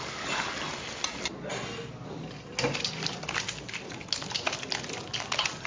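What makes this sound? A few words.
cookware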